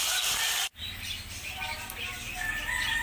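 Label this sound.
rooster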